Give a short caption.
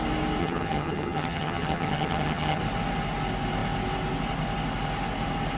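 Diesel engine idling steadily at an even level, with faint tones rising and falling now and then as other diesel machinery works.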